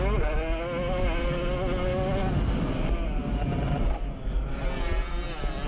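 Small two-stroke single-cylinder Jawa 50 racing engine running at high revs, heard from on board with low wind rumble. The revs dip and pick up again just after the start, hold steady, then ease off around three and a half seconds in and climb back near the end.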